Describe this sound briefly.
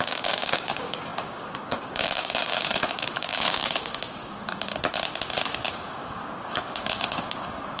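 Lesli 'Loving War' daylight firework shooting off shot after shot.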